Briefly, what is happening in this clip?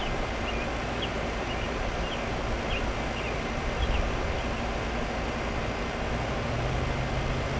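R-22 refrigerant charging hose being purged at the gauge manifold.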